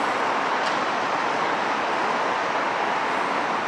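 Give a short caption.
Steady running noise of trains moving through a busy railway station.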